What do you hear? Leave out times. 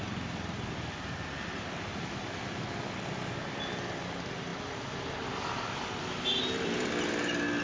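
Steady outdoor rumble of road traffic.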